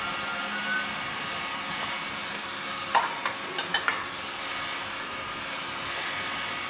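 A steady mechanical hum and hiss, with a few sharp clicks and knocks about two and a half to three and a half seconds in.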